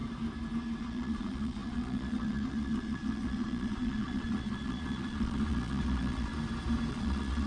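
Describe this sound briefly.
MINGDA large-format FDM 3D printer running mid-print: its stepper motors whine in shifting tones as the print head moves, over a steady hum.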